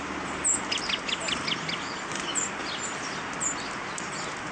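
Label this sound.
songbird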